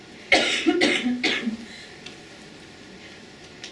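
A person coughing: about three coughs in quick succession, starting about half a second in and over within about a second and a half.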